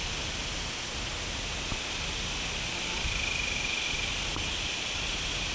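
Steady outdoor hiss with a low, fluttering wind rumble on the microphone, and a couple of faint knocks as the horses' hooves shift on the trailer floor, the clearest a little under four and a half seconds in.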